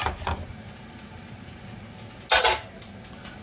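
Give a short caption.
Metal cookware being handled on a stainless-steel kitchen counter.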